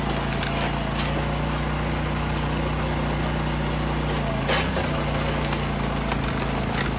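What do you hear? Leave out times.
Gas engine of a hydraulic log splitter with a regen valve, running steadily at working speed as the ram pushes a large log through the splitting wedge.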